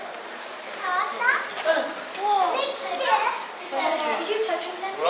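Several children talking and exclaiming at once in high voices, starting about half a second in.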